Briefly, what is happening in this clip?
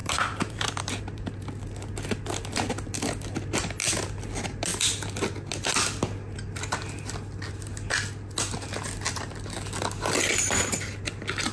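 Scissors cutting through a stiff clear plastic blister pack: a run of sharp, irregular snips, with the plastic crackling between them.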